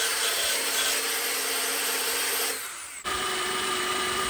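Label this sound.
cordless drill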